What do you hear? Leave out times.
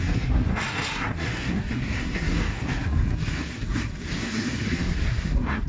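Wind buffeting the phone's microphone with a heavy rumble while skiing downhill.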